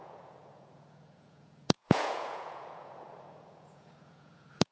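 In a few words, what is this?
pistol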